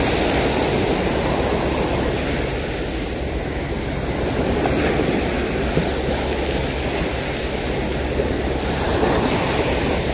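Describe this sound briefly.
Sea surf breaking on a sandy beach, the wash swelling and fading again several times as waves come in, over a steady low rumble of wind on the microphone.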